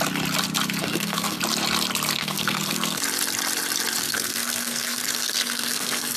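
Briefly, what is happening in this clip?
A stream of water splashing into a metal basin as it fills around a 3 kg LPG gas cylinder. It goes on steadily.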